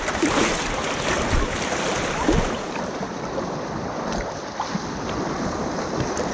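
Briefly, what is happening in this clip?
Shallow river rapids rushing close to the microphone, water slapping against it in irregular louder splashes.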